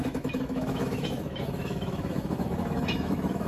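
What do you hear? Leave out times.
Diesel shunting locomotive's engine running steadily with a fast, throbbing beat as it hauls a brake van slowly past. A few sharp clicks come through along the way.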